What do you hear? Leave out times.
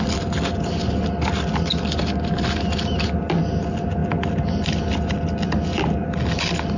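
A fork stirring and picking through Caesar salad in a plastic food container, with lettuce and croutons crackling and crunching. Two sharp clicks stand out.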